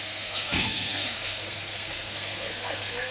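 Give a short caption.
Compressed-air paint spray gun hissing as it lays the final clear lacquer coat on a car body.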